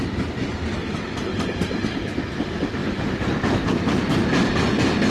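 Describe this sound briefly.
Container wagons of a freight train rolling past, the wheels clattering in a steady rhythm over the rail joints with a heavy rumble.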